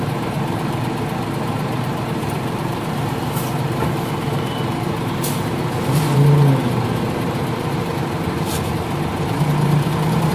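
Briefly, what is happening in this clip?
Nissan Diesel KL-UA452MAN city bus's diesel engine heard on board, running steadily.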